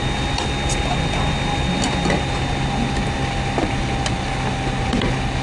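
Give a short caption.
Scattered light clicks, about ten at irregular intervals.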